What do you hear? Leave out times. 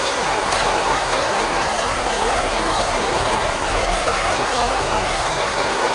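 Heavy rain falling steadily: a dense, even hiss with a few faint ticks of single drops.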